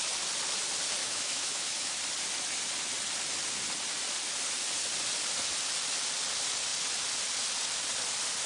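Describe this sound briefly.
Waterfall pouring off a cliff onto the beach: a steady, loud rushing hiss of falling water.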